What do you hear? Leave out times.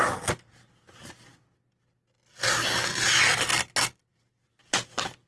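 Knife blade slicing through material in test cuts: two longer slices.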